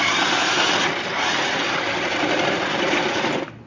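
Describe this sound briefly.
Electric motor of a remote-control monster truck whining as it drives, with its big rubber tyres rolling over stone pavers.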